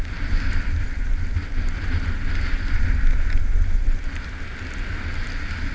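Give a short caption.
Skis sliding downhill over snow with a steady hiss.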